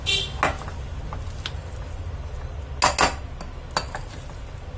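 Metal spoon scraping and clinking against a glass bowl while stirring a thick semolina and curd mixture: a short squeaky scrape and a click near the start, then two loud sharp clinks about three seconds in and a lighter one a second later.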